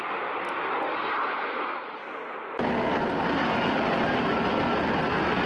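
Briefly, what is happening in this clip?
Jet noise from an F-35B Lightning II flying slowly in STOVL mode with its lift-fan door open.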